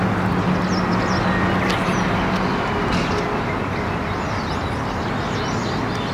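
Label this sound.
birds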